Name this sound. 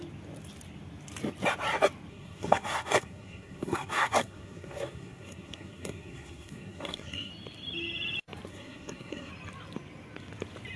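knife chopping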